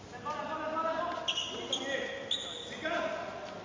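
Basketball game on a hard court: players' voices calling out, a basketball bouncing, and short high squeaks, typical of sneakers, from about one and a half seconds in.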